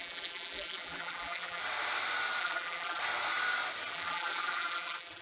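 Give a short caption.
Electric belt grinder running with a steel part pressed hard against the belt, a loud continuous grinding hiss.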